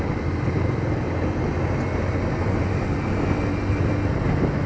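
Motorcycle engine of a Yamaha Vixion R, a 155 cc single-cylinder, running steadily at a cruise, with steady wind and road noise on the microphone.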